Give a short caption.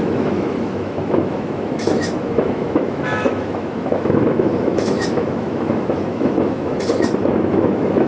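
Distant fireworks finale: a continuous rolling rumble of many shell bursts overlapping.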